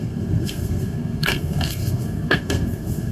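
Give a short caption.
Black marker pen scratching faintly on watercolor card in short, sketchy strokes.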